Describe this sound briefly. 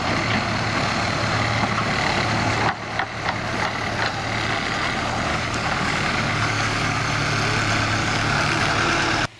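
Miniature railway locomotive running along the track toward the camera, a steady low engine-like drone that grows louder as it nears.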